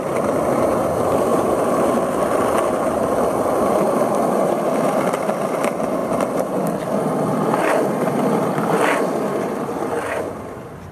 skating on a gentle downhill slope recorded with a zoom h6.